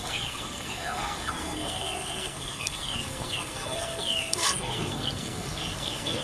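Birds chirping faintly, a dense run of quick, falling chirps overlapping one another, with a thin steady high trill above them.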